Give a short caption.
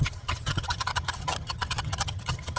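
Felting needle stabbing repeatedly into a needle-felted wool sheep, a quick run of faint rhythmic pokes as the curly coat is worked over to secure it.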